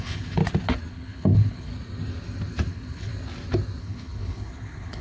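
Kitchen handling sounds at a gas stove: a few light knocks of cookware being moved, with one heavier thump about a second in, over a low steady hum.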